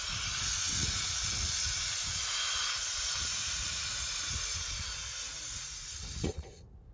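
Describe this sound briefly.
Gas hissing steadily out of the open valve of a steel LPG cylinder, with a low uneven rumble underneath.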